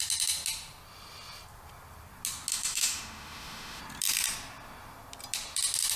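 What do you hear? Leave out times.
Ratcheting crimping tool clicking as its handles are squeezed down on a heat-shrink butt connector, crimping it onto a wire. The clicks come in several short runs of quick ticks.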